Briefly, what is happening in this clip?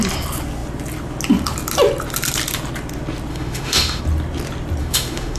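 Close-up eating sounds of crunchy hard-shell tacos dipped in cheese sauce being bitten and chewed: irregular sharp crunches and wet chewing.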